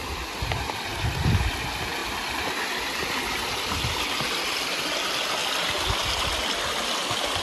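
Steady rush of flowing water that grows a little brighter and louder after the first few seconds, with a few low thuds near the start.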